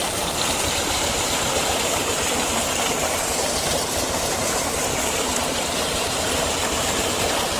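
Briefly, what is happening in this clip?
Water from a 7.5 HP solar tubewell's 4-inch discharge pipe gushing and splashing into a concrete tank, a steady rushing.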